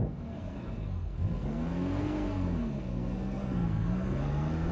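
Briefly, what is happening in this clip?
Eerie sound-design drone whose low pitch swoops up and down in slow arches under a hiss.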